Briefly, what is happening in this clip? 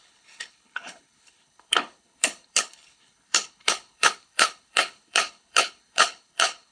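Rosewood chair-rim sections being tapped together at a wedged-nail tenon joint, driven in until the joint bottoms out. A few faint taps come first.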